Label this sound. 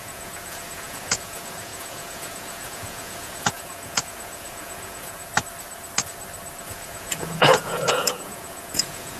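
mouse click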